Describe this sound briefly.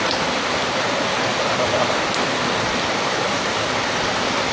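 Steady rushing hiss of a waterfall's falling water, even and unbroken.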